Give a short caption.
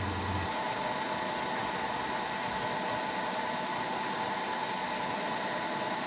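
Milling machine running a Woodruff key cutter slowly into a cold-rolled steel shaft, a steady whine near 1 kHz over the cutting noise. The machinist thinks the old cutter is a little dull, and it can only be fed slowly.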